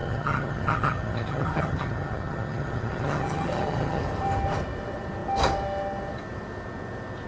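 Two-tone door chime of a JR 209 series commuter train car sounding as the sliding doors work at a station stop, with a low thud early on and a sharp knock about five and a half seconds in.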